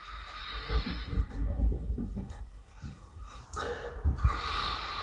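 A person sniffing the aroma of a glass of beer with his nose in the glass: two long, hissy sniffs, the second starting about three and a half seconds in, with a few low bumps between them.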